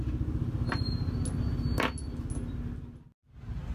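Metal motorcycle bolts clinking against each other in the hand, two sharp clicks about a second apart, over a steady low rumble. The sound briefly cuts out near the end.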